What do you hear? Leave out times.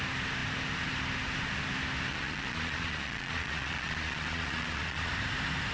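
Steady workshop background noise.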